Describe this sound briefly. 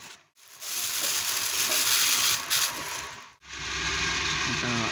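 Steady hiss of background noise in several short clips that cut in and out.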